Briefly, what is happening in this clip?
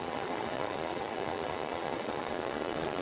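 Tobu 5700 series electric train with nose-suspended traction motors running along the line, heard from the driver's cab: a steady running noise of motors, gearing and wheels on rail.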